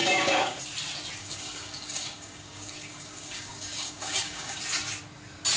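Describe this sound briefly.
Water running from a kitchen tap into a stainless steel sink, splashing as hands are rinsed.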